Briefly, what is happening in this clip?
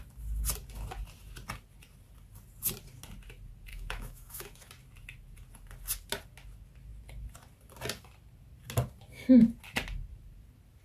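Tarot cards being set down and slid into place on a table: a scattered series of light taps and brushing sounds.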